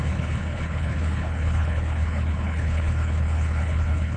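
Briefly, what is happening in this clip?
A narrowboat's diesel engine running steadily at cruising speed, a low even drone.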